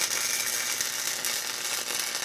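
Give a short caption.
Wire-feed welder arc crackling as it welds steel tubing.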